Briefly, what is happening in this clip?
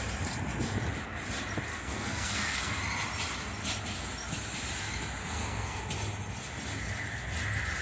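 Loaded freight flatcars rolling past on steel rails: a steady rumble of wheels on track with scattered clicks and knocks.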